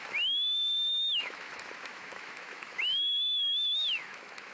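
Audience applauding, with two loud, high whistles from someone close by, each held about a second, sliding up at the start and dropping away at the end.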